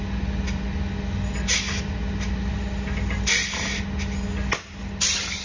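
Pneumatic rivet gun setting blind rivets into a carbon fibre side skirt: three sharp snaps, each followed by a short hiss of exhausting air, about two seconds apart, over a steady low hum.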